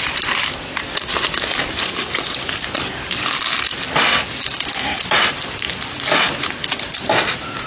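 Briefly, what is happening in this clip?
Crinkling, rustling handling noise with scattered sharp clicks and knocks as leaves are crumpled and pushed into the open ends of green bamboo tubes.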